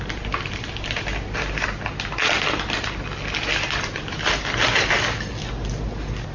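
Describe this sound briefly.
Hands handling small trinkets and a clear plastic bag on a tabletop: irregular crinkling and rustling with light clicks of small hard objects.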